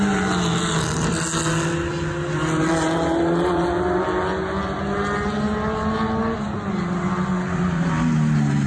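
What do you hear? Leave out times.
Race car engines passing on a road-course track, the engine pitch rising and falling repeatedly as the cars accelerate and slow.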